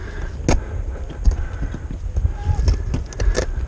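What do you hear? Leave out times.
Mountaineers' boots stepping on snow and ice in an irregular walking rhythm, with sharp metal clinks of climbing gear such as ice axes, over a steady low rumble.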